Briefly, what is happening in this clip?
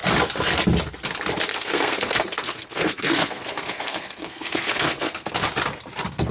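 A paper-and-plastic parcel envelope and its old magazine-page padding being torn open and crumpled by hand.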